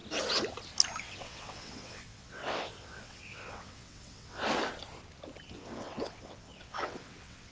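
A few faint, short splashes and rustles spaced out over several seconds: a smallmouth bass slipped back into the lake over the side of a boat near the start, then a fly rod cast and the line laid out on the water.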